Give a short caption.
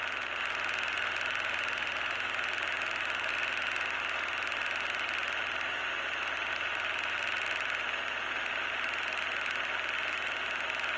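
Diamond DA20 light aircraft's piston engine and propeller droning steadily, heard from inside the cockpit.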